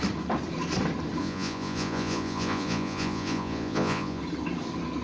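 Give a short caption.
Chef's knife chopping sliced onion on a plastic cutting board.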